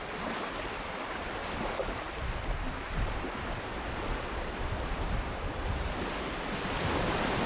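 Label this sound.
sea waves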